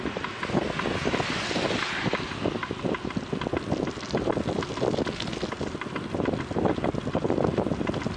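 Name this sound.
wind noise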